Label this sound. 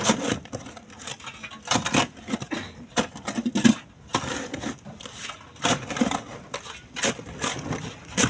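shovel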